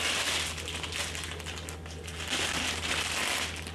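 Clear plastic wrapping crinkling as it is pulled and stripped off a new fishing rod, in two bursts: a short one within the first second and a louder one near the end.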